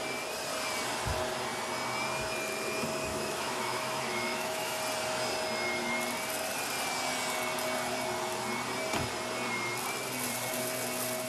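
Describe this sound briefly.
Blue upright bagless vacuum cleaner running steadily on carpet with a motor whine.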